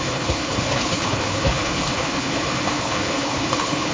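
Red wine sizzling and bubbling hard as it hits hot sautéed onions in an enamelled pot, deglazing it; a steady, even hiss.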